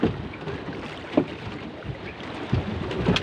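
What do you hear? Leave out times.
Water splashing and slapping against the bow of a small boat moving through the water: a steady wash with irregular sharp splashes.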